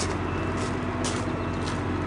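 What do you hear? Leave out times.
Diesel engine of a 2007 Peterbilt 340 crane truck running steadily, driving the crane's hydraulics as the outrigger jacks are worked and raised.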